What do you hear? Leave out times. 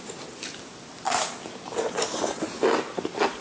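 Close-up mouth sounds of eating: chewing with many small wet, crunchy clicks.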